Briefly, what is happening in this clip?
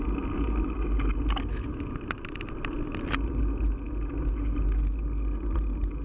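Steady low rumble of wind buffeting a bike-mounted action camera's microphone, mixed with tyre noise on asphalt, while riding a bicycle along a paved trail.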